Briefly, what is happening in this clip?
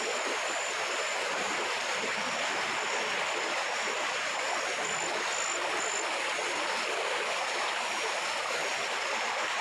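Steady rushing of flowing river water.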